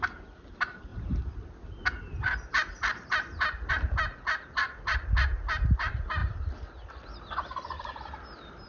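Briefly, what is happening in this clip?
Turkey yelping.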